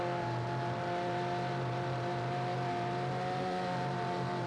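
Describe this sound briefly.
Tadpole outboard motor (a Chinese copy of the Yamaha 9.9/15) running in a test tank, its propeller churning the water.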